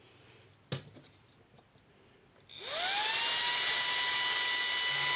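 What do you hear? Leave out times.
A 12-volt high-speed server cooling fan, rated at 1.2 A, switched on after a single click.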